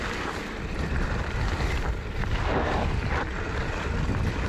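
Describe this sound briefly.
Wind rushing over the microphone as a mountain bike rolls down a dirt singletrack.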